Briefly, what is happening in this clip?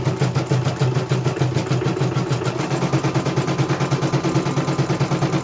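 Elnoss computerised embroidery machine stitching a design.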